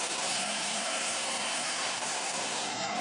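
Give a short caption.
Cummins diesel engine of a 2008 Doosan 9/300 air compressor running steadily.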